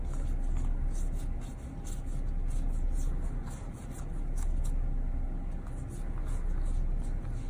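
Magic: The Gathering cards being sorted by hand, sliding and flicking against one another in quick, irregular soft ticks, over a steady low hum.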